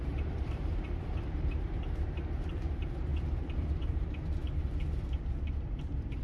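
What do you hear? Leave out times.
Steady engine and road rumble heard inside the cab of a Chevy 4500-chassis Class C motorhome driving at road speed.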